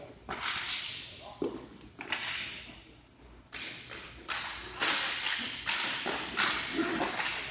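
Hockey sticks slapping and clacking against the ball or puck, the floor and each other during play on a sport-court rink: scattered sharp knocks at first, then a dense run of slaps from about three and a half seconds in as play crowds the net.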